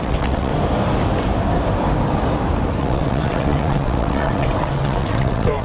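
Steady hum of street traffic with faint, indistinct voices mixed in.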